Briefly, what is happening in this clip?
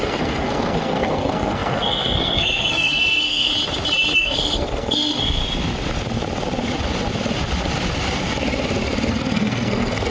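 A vehicle travelling on the road: a steady, loud rumble of engine and road noise.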